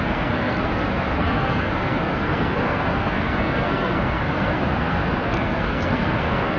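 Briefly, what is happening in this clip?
Steady rushing noise of a tall waterfall, an even, unbroken wash of falling water with no pauses. A few faint high chirps sound over it.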